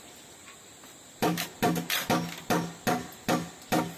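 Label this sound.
wood chopping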